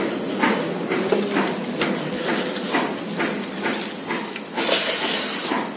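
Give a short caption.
Close-up eating by hand: irregular wet chewing and lip-smacking clicks as rice and pork curry are eaten, with fingers working the rice against a steel plate.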